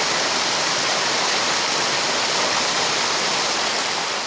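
Rushing stream water churning over and around rocks: a steady, even rush that fades down slightly near the end.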